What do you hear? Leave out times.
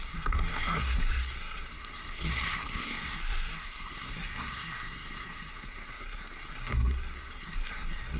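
Off-road motorcycle engine running as the bike is ridden over a rough gravel track, heard from a helmet-mounted camera.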